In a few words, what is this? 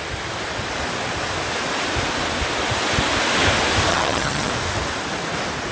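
waves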